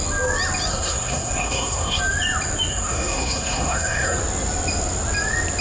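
Several small birds chirping and calling over one another in garden vegetation, with a steady high-pitched insect drone beneath them.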